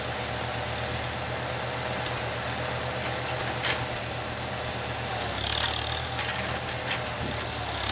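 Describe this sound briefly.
Tractor engine running steadily while it powers a three-point backhoe digging a trench. The engine gets louder.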